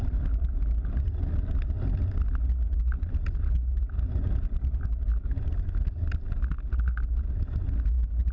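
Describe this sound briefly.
Wind buffeting the microphone of a camera on a moving bicycle: a steady, loud low rumble, with small clicks and rattles scattered through it.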